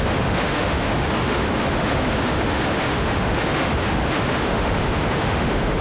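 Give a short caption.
Extremely loud, heavily clipped and distorted audio held at full level throughout: a dense harsh noise across all pitches with no recognisable tune, a logo soundtrack overdriven far past its limit as an effect.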